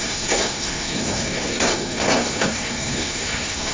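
Spice masala of onion, tomato, ginger and garlic sizzling in a pan, with a spoon stirring it and a few sharp clicks of the spoon against the pan.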